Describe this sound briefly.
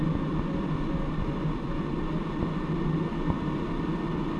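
Steady rush of airflow over a glider's canopy in flight, heard from inside the cockpit.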